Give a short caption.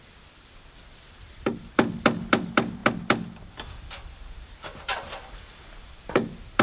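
Steel claw hammer driving 1-1/4 inch nails through an H1 hurricane clip into the wooden wall plate.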